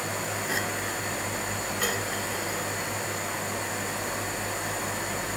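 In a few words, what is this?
room noise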